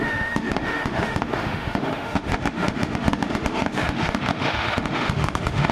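Fireworks display: aerial shells bursting in sharp bangs. The bangs come thick and fast, several a second, from about two seconds in.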